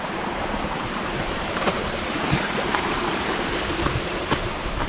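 Small rocky stream running steadily over stones, with a few faint footfalls on the leaf-covered trail.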